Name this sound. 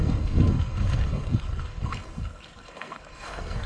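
shotgun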